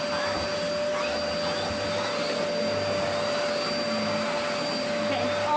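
Vax Power Stretch Pet bagless cylinder vacuum cleaner running steadily with an even whine over a rush of air, its turbo head on the extension hose being worked over carpeted stairs.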